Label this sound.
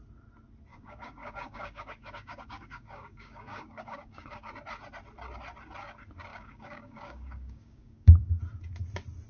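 scratching on paper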